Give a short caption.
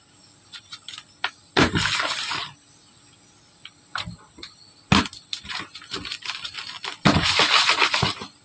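Raw fish being salted by hand in a plastic basin: irregular wet slaps and taps as the fish are turned and pressed against the basin, with a few short rustling bursts as salt is sprinkled on.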